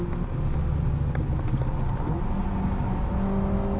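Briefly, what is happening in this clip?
Honda Civic Type R's 2.0-litre K20 four-cylinder engine heard from inside the cabin, running hard at high revs with steady road and tyre rumble underneath.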